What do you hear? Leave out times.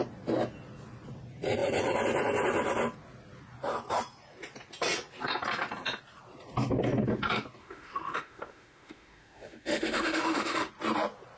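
Table saw finishing a rip cut through a red oak board.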